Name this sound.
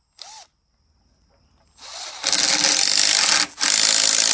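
power tool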